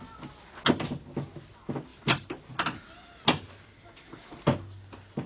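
Irregular sharp clicks and knocks of a screwdriver pushing in the centre pins of white plastic push-in trim clips on a car tailgate's inner panel, loosening the clips so the trim can come off.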